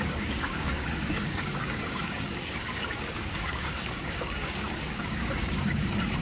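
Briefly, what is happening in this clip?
Shallow rocky creek flowing steadily, water trickling over stones.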